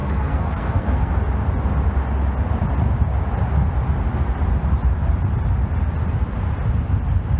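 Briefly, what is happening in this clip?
Steady outdoor city background noise: road traffic running with a low rumble, and no distinct events standing out.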